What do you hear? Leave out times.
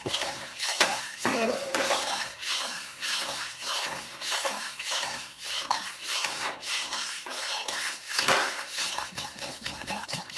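Metal whisk beating a wet milk-powder batter in an iron kadai: fast, repeated clinks and scrapes against the pan with a wet slapping of the batter.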